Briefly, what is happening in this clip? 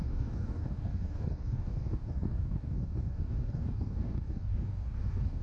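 BMW R1150GS's boxer twin engine running while riding, under heavy wind noise on the microphone.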